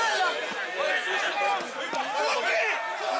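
Several voices shouting and calling over one another at an amateur football match, spectators and players reacting to an attack on goal.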